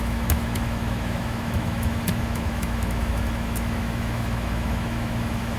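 Steady low electrical hum in the background, with a few sharp computer keyboard and mouse clicks as a password is typed and the login button pressed.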